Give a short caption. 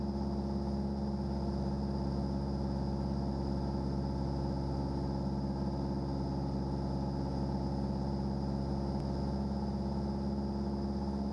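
Single-engine light airplane's engine and propeller running steadily in flight, one constant drone.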